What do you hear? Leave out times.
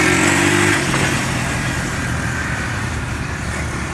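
Apollo VRX 125cc ATV's single-cylinder four-stroke engine.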